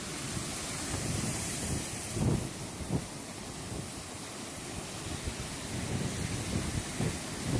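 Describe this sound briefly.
Ocean surf on a sandy beach: a steady rush of waves breaking and foam washing up the sand. Wind gusts now and then on the microphone.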